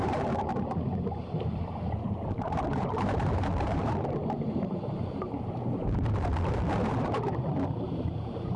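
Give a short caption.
Scuba regulator breathing heard underwater.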